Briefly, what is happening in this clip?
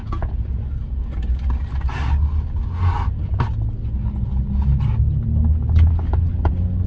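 Close-up eating sounds of someone chewing smoked barbecue chicken wings, with scattered sharp clicks and scraping as the foil-lined foam takeout box and food are handled.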